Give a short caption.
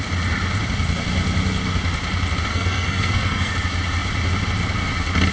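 ATV engine running at low trail speed, a steady low drone, with scattered knocks and rattles from the machine bouncing over ruts and mud.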